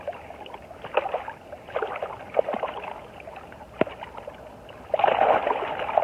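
River water splashing and sloshing around a keepnet as it is lifted and shaken, with short irregular splashes, then a louder stretch of water pouring and churning from the net about five seconds in.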